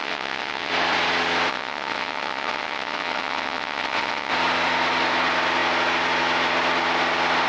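Cessna single-engine light aircraft's piston engine and propeller running steadily in cruise, with wind rush, heard from inside the cabin.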